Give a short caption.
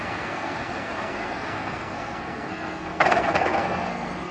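Diesel engines of a Volvo wheeled excavator and tipper trucks running steadily.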